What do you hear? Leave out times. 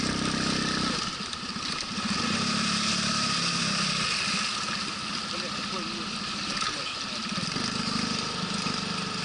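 Outboard motor with a water-jet unit driving an inflatable boat upstream over shallow riffles.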